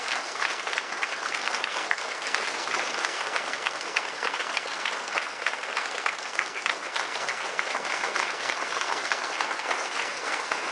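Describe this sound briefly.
Audience applauding: a roomful of people clapping steadily and continuously, starting right after a speech ends.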